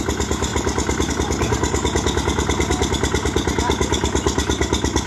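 Small farm tractor engine chugging steadily with an even, rapid beat as it pulls a loaded trailer through floodwater.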